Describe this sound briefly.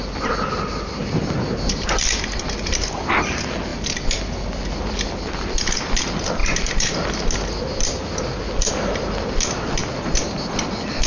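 Carabiners and quickdraws clinking on a rock climber's harness as he moves up the wall.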